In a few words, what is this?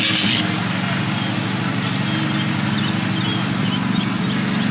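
horse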